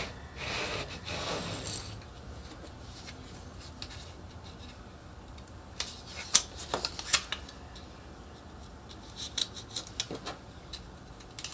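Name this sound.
cutting mat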